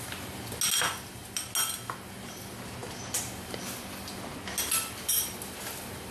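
Wooden spatula stirring in a wok, scraping and knocking against the pan, with a few sharp clinks of a metal spoon on a small bowl, the loudest about half a second in. A faint steady low hum runs underneath.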